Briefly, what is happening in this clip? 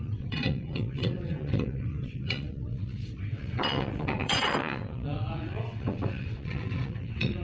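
Hammer striking a steel drift to drive a bushing into a cast-iron radiator pump housing: irregular metal-on-metal blows.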